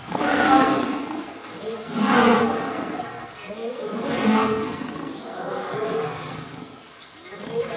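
Lions growling and snarling in a scuffle, a male lion pinned on his back by lionesses. The growls come in repeated loud outbursts about every two seconds and grow weaker in the second half.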